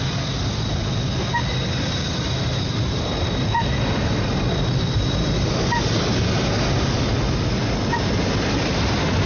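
Double-stack intermodal well cars loaded with containers rolling slowly past upgrade, a steady heavy rumble of wheels on rail. A short high-pitched ping recurs about every two seconds.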